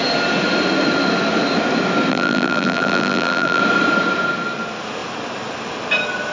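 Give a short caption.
An Alstom Citadis 302 electric tram passes.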